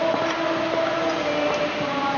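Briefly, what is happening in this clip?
Slow communion hymn sung by a choir in long held notes that step from pitch to pitch.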